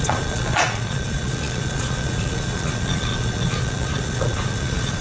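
Two short clicks about half a second apart near the start, the second louder, over a steady low hum.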